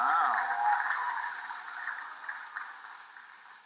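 The closing moment of a synagogue service recording played back through a video call. A short wavering note sounds in the first half-second, then a noisy tail fades away steadily.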